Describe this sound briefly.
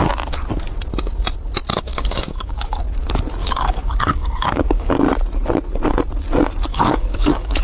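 Hard ice cubes being bitten and chewed close to a lapel microphone, a dense run of irregular sharp crunches over a low steady rumble.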